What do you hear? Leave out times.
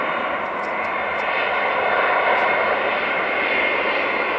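Airliner's engines running loud and steady, building gradually louder.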